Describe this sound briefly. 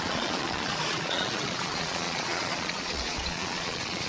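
Small mountain stream running and trickling between boulders, a steady rushing wash of water.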